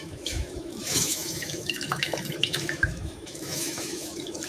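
Potato water gushing and trickling out of a cloth of grated potato as it is wrung out by hand into a metal bowl, in uneven spurts that come and go with the squeezing.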